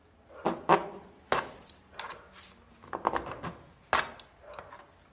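A knife blade cutting and prying through the hard plastic rear mudguard of a motorcycle: a string of irregular sharp cracks and scraping strokes as the blade catches and breaks through the stiff plastic.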